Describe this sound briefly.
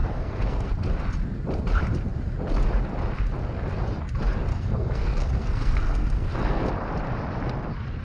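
Wind buffeting the microphone of a camera on a mountain bike descending a dirt trail at speed, with a steady tyre rumble and the bike knocking and rattling over bumps.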